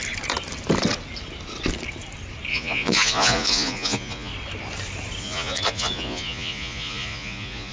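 A small perch being swung in on the line and handled over the side of an inflatable kayak: a series of sharp clicks and knocks from the lure, fish and hand, and a brief splash of water.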